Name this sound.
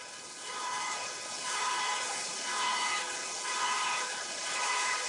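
car horn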